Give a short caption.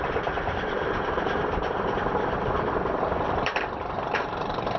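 Rougarou, a B&M floorless steel roller coaster, heard from the train: a steady mechanical rattle as it is hauled up the chain lift hill.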